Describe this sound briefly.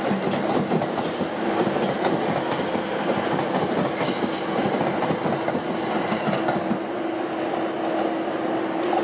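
A JR East E231 series electric multiple unit rolling past at low speed over rail joints and points, a steady rumble with a low hum underneath. Wheel clicks and short high squeals come now and then.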